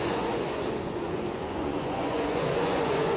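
V8 engines of DIRTcar UMP modified race cars running at speed on a dirt oval, a steady drone with a gently wavering pitch.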